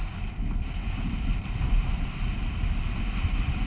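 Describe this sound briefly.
Steady low rumble of wind buffeting the microphone of a camera mounted on a vehicle driving along beach sand, with the vehicle's running noise underneath.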